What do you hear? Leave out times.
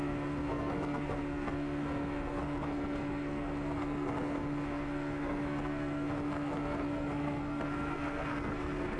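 Boat engine running steadily at a constant pitch, heard from aboard the boat, over the rush of water and wind.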